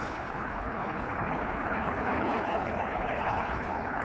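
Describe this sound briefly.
City street ambience with a car passing close by.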